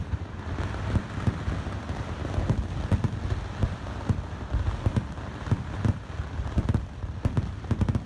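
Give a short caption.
Fireworks: a continuous barrage of aerial shells bursting, with many sharp bangs over a dense, unbroken crackle.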